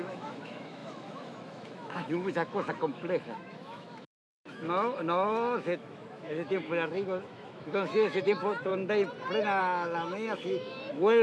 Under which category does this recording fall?
Speech > Solo speech